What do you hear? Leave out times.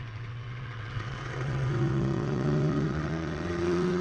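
1991 Yamaha TZR125's single-cylinder two-stroke engine pulling away and accelerating through the gears, its pitch climbing with each pull.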